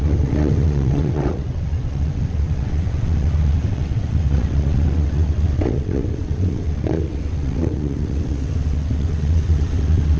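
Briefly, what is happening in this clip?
Harley-Davidson V-twin motorcycles rumbling in slow, walking-pace traffic, a V-Rod on Vance & Hines exhaust pipes among them.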